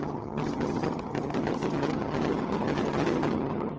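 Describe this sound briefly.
Aerial firework shells bursting in rapid volleys: many sharp bangs and crackles over a deep, continuous rumble.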